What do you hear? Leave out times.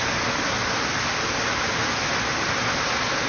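Steady, even rushing background noise, with no distinct events and no voices standing out.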